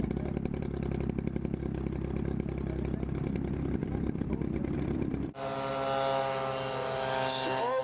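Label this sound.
model airplane engine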